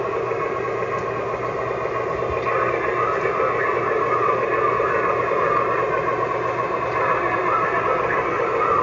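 Lionel O-gauge RS-11 diesel locomotive's onboard sound system playing a steady ALCO diesel engine rumble through its small speaker, mixed with the model's running noise on three-rail track. It gets slightly louder toward the end as the locomotive approaches.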